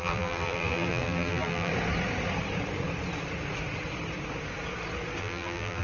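Steady low background rumble with a fainter hiss, the kind of sound a vehicle or machine running some way off would make, with no clear events.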